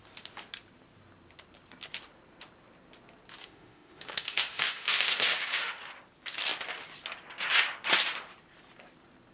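Plastic packaging wrap rustling and crinkling as an ASUS Zenbook laptop is unwrapped and handled, in three loud bursts in the second half. A few light clicks and taps come before them.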